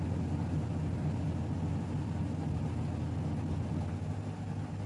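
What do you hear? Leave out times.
Mademsa top-loading washing machine late in its spin cycle.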